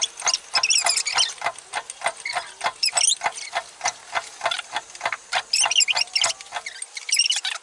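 A spoon clinking and scraping against a small cup as yeast is stirred into water, about four quick strikes a second with high squeaks between them. It cuts off suddenly near the end.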